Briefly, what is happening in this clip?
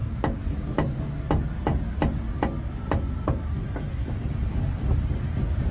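Heavy meat cleaver chopping roast duck on a thick wooden chopping block.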